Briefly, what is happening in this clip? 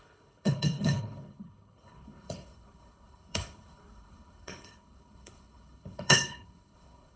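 Electric hand mixer running steadily, its beaters whipping chocolate cream in a glass bowl.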